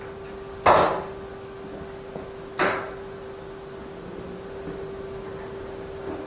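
Two brief knocks about two seconds apart as a tractor snowblower on a wheeled steel dolly is gripped and pushed across a concrete floor; the first knock is the louder. A faint steady hum runs underneath.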